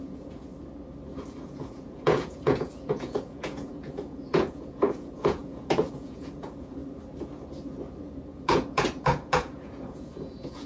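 A whisk stirring pancake batter in a ceramic bowl, knocking against the bowl's sides in irregular clicks, with a quick run of about four knocks near the end.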